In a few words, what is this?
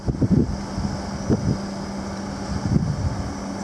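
wind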